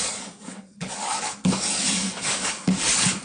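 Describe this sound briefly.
Palms rubbing and smoothing black wood-grain film onto a hardboard panel: repeated dry swishing strokes.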